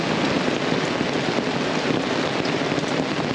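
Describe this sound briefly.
Heavy rain falling steadily: a loud, dense hiss of drops.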